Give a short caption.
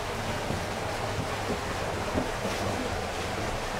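Steady, even outdoor background hiss by a garden pond, with no distinct events.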